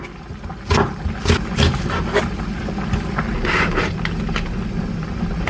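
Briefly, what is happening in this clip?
Kitchen food-prep handling sounds.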